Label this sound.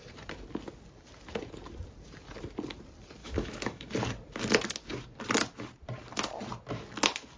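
slime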